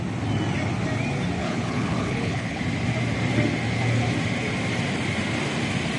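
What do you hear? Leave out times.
Street ambience: a steady rumble and hiss of passing road traffic.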